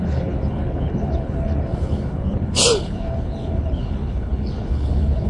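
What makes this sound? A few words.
exhalation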